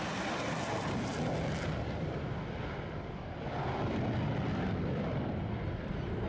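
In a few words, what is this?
jet engine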